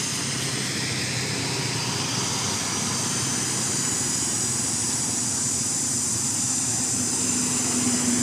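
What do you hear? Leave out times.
A steady, high-pitched chorus of insects such as cicadas that swells and fades several times, over a faint low rumble.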